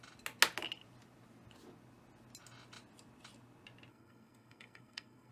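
A few sharp metallic clicks and clinks in the first second, then scattered faint ticks, as a guitar pickup is fitted against a lock clamped in a metal vise. A low steady hum runs underneath.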